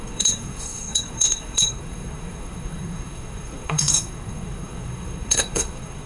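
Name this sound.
spoon on glass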